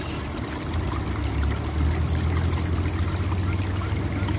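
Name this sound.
stream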